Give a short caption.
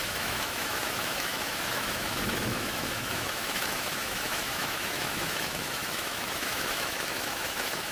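Heavy rain falling steadily on a tent, with low rumbles of thunder swelling in several times.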